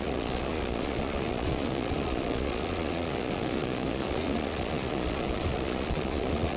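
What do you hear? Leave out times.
Steady rushing of a river flowing over stones, an even noise with no let-up.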